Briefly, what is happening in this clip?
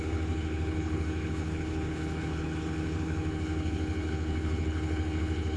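Ultralight aircraft's engine and propeller droning steadily in cruise flight, heard from inside the cockpit with wind hiss.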